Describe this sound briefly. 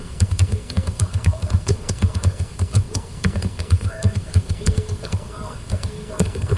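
Typing on a computer keyboard.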